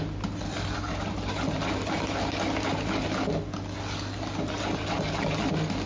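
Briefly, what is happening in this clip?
Wire whisk beating thick, wet chocolate cake batter in a ceramic bowl: faint, soft repeated strokes.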